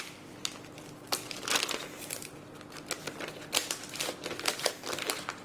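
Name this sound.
plastic wrap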